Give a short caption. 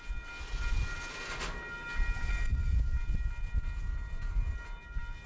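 Double-stack intermodal freight train's well cars rolling past: a heavy rumble of steel wheels on rail that swells and fades in waves, with a steady high ringing held above it.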